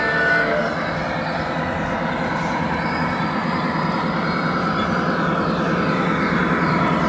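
Model trains running on a large model railway layout: a steady mechanical running noise with no clear breaks.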